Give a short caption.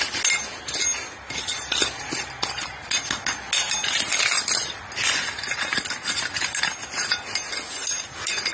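Small hand trowel scraping and digging into dry stony soil, its blade clinking against the gravel in quick, irregular strikes.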